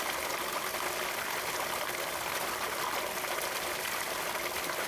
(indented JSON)
{
  "title": "Guanshan Township, Taitung County - Irrigation waterway",
  "date": "2014-09-07 10:22:00",
  "description": "Irrigation waterway, Traffic Sound, The sound of water, Very hot weather\nZoom H2n MS+ XY",
  "latitude": "23.05",
  "longitude": "121.17",
  "altitude": "221",
  "timezone": "Asia/Taipei"
}